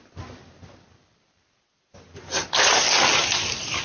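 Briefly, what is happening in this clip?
Rustling and crackling noise in bursts.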